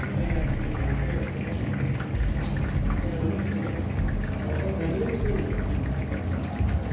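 Hot oil sizzling and crackling steadily in a large kadai as jalebi batter is piped in spirals into it and fries.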